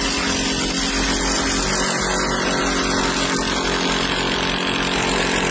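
A power tool running steadily with a loud, even noise and a faint hum underneath.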